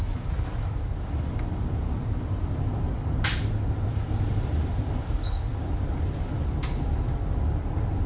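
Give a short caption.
Steady low rumble of a truck driving on a wet, slushy road, heard from inside the cab.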